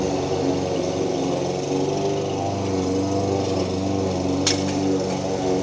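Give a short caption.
A small engine runs steadily at one even pitch.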